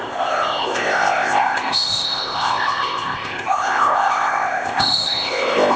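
Spectators and coaches shouting in a gym hall during a wrestling bout, with thumps on the mat and two short high squeaks, about two seconds in and near the end.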